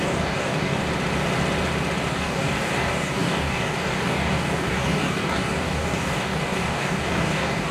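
A diesel engine idling steadily, a loud low throbbing hum with no change in speed.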